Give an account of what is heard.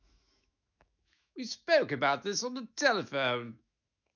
Speech > Solo speech
Me doing a silly Posh English voice saying “we spoke about this on the telephone”
english, vocal, about, voice, telephone, accent, spoke, Silly